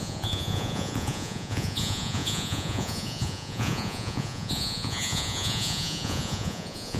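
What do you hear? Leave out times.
Many basketballs being dribbled at once on a hardwood court, irregular overlapping bounces echoing in a large gym, with now and then short high sneaker squeaks.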